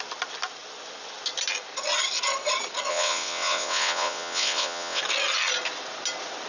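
Diced celery and onions sizzling in melted butter in a cast-iron Dutch oven, with a metal spoon clicking, then scraping and stirring against the pot; the stirring gets louder about one and a half seconds in.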